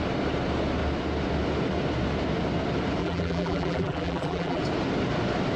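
A Mercedes-Benz Atego truck's diesel engine running, heard from inside the cab while the truck crawls in slow traffic: a steady low drone with road noise.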